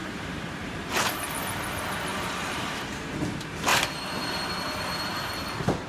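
Automatic flatbed fabric screen-printing machine running with a steady mechanical rumble. Three short, sharp noises come about half a second in, about three and a half seconds in, and near the end. A faint high whine follows the second one.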